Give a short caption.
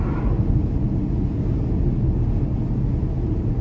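Steady low rumble of road and wind noise inside a moving car's cabin.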